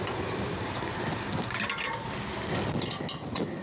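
Handling noise as a hub-motor front wheel is worked into a bicycle fork: rustling and scraping throughout, with a cluster of sharp metallic clicks near the end as the axle seats.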